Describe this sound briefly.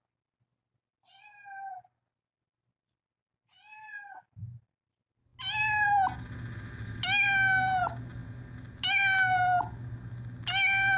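A cat meowing over and over, short calls that each start with a falling pitch.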